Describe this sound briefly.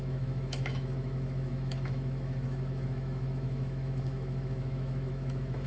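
Wooden spatula stirring in a stainless steel skillet, a few light knocks on the metal.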